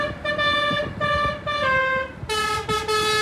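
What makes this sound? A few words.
bus horn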